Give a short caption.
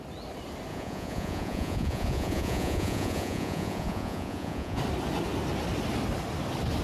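Sea waves washing and breaking over a rocky shore, with wind rumbling on the microphone.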